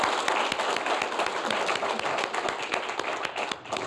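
Audience applause, many hands clapping, gradually dying down.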